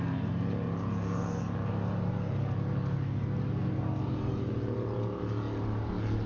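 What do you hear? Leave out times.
Racing powerboat engines droning steadily, several engine tones at once shifting slightly in pitch.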